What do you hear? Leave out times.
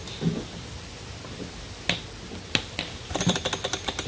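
Small Stirling engine driving a model tank, clicking fast and densely from its moving linkage and tracks.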